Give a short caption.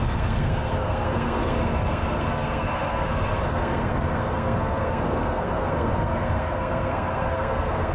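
A heavy diesel truck engine running steadily, a constant hum with several held tones that never changes in pitch or level.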